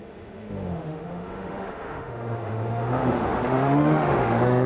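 Jaguar F-TYPE Convertible rally car's engine revving hard on a gravel road, its pitch climbing and dropping back at gear changes about a second in and again near the end, over gravel and tyre noise. It grows steadily louder as the car approaches.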